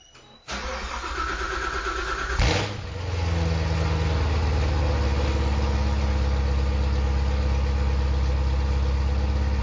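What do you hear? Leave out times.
2016 Corvette Z06's supercharged V8 being started.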